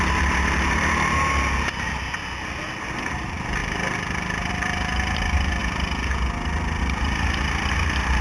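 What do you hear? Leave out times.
Go-kart engine running hard, heard from the kart's own seat, its pitch rising and falling with the throttle through the corners.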